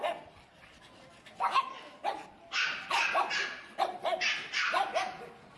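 Pug barking in short, sharp barks. Two come at the start, then after a brief pause the barks follow in quick runs of two to three a second.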